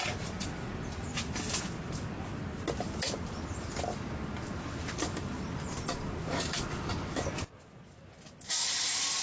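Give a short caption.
Scattered metal clicks and clinks as an angle grinder is fitted and adjusted in a homemade steel cut-off stand, with a few louder knocks among them.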